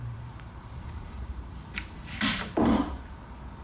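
Two sudden thumps about two and a half seconds in, the second louder, as a cat jumps down off a table onto furniture or the floor.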